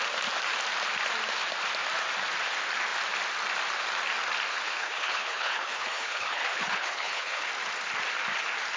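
Audience applauding steadily in a large hall: sustained clapping from many hands after a talk ends.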